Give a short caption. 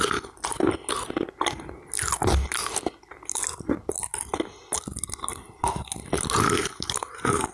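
Close-miked chewing and crunching of soft edible chalk-and-clay halva coated in wet kaolin clay cream.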